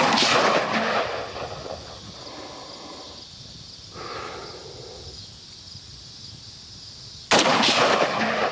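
Two single shots from a 5.56 rifle firing 55-grain Winchester rounds, about seven and a half seconds apart, each a sharp crack followed by an echo that dies away over a second or so.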